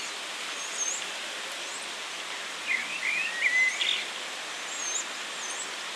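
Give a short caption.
Several birds chirping and calling at a lagoon: a steady stream of short, quick chirps and twitters.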